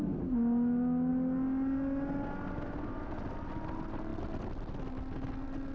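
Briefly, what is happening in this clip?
Nissan Z33's 3.5-litre VQ V6 engine running hard at high revs on track, heard from inside the cabin.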